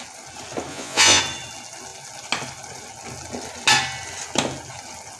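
Four sharp metallic clinks of a utensil against a metal cooking pot, the first the loudest, two of them ringing briefly. Under them is a faint sizzle of mushrooms and onions frying in the pot.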